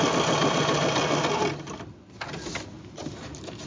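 Computerized sewing machine stitching a seam at steady speed, stopping a little under two seconds in. After it stops come a few faint clicks and rustles.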